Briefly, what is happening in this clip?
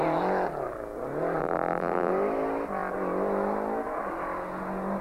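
Lancia Delta Group A rally cars' turbocharged two-litre four-cylinder engines revving hard as the cars pass, the pitch climbing and dropping again and again with gear changes and lifts.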